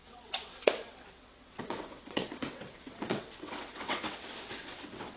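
A sharp knock about half a second in, then a quick, irregular run of clicks and knocks lasting several seconds.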